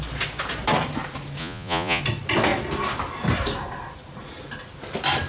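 Irregular clicks and light knocks of footsteps and handling in an empty train carriage, with one sharper knock about five seconds in.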